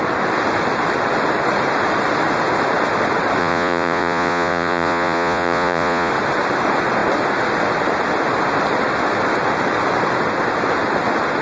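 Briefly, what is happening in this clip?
Steady rush of wind over the microphone of a camera mounted on a moving motorcycle, with no engine note standing out.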